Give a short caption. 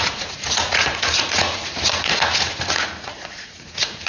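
A tarot deck being shuffled by hand: a continuous run of quick, irregular card clicks and slaps, with brief pauses.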